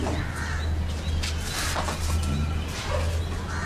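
Birds calling over a low steady hum.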